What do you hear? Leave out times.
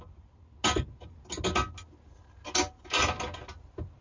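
A series of sharp metal clicks and knocks as the aluminium spinner-target frame is handled.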